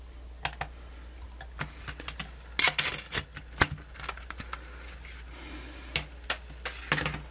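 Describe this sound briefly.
Irregular plastic clicks and taps from a Sony Discman portable CD player being handled as its lid is snapped shut and the case gripped.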